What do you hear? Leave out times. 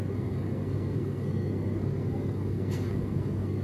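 Aircraft cabin noise in flight: a steady low drone of the engines and airflow, unchanging throughout.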